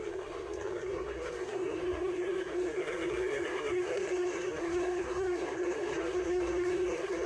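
KitchenAid stand mixer running with its wire whisk attachment, whipping the egg-yolk base of a mayonnaise-style Caesar dressing in a stainless steel bowl: a steady motor hum with the whir of the whisk. It grows louder about one and a half seconds in.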